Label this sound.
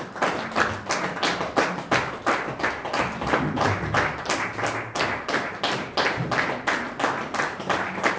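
applause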